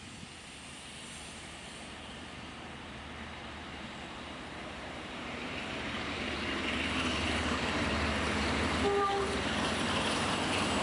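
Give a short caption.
Trains passing close on main-line track: a steam locomotive working and a diesel-hauled train of coaches.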